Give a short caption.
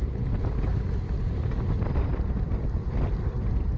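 Wind rushing over the microphone of an action camera on a road bike racing in a bunch at 20 to 29 mph: a steady, loud low rumble.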